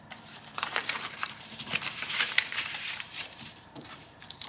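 Paper rustling and crinkling as a banknote is slid into a paper cash envelope and the envelopes are handled, in an irregular run of soft rustles that dies away near the end.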